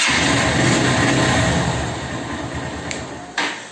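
Honda Hornet 160R's single-cylinder engine started on the electric starter, catching at once and running for about three and a half seconds, then cutting off abruptly as the newly fitted kill switch is thrown; the engine dying shows the kill switch works.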